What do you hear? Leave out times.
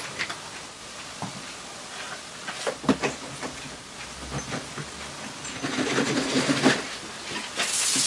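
Hands-on handling noise: scattered clicks and knocks.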